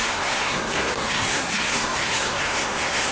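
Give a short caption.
Hands rolling fresh pasta dough into thin sticks on a wooden pastry board: faint, repeated rubbing strokes of palms and dough on the wood, with a few light knocks.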